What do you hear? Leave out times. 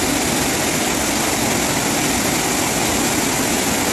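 Steady rushing noise of a mountain stream running over a rocky bed.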